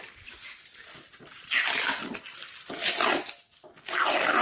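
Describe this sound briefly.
Clear plastic protective film being peeled off an appliance's plastic top panel, crackling and crinkling.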